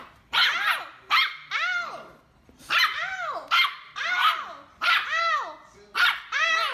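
A small dog barking over and over, in short, high-pitched barks that each rise and fall in pitch, often coming in quick pairs.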